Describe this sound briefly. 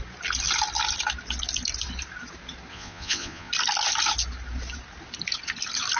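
Hands squeezing wet grated coconut, squelching.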